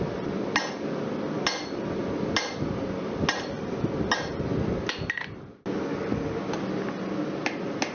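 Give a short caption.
Hand hammer striking a red-hot farrier's rasp on an anvil to forge a blade, each blow a sharp metallic clang with a short ring.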